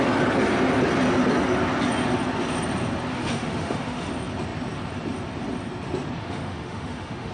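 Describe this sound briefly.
Trains running through a railway station.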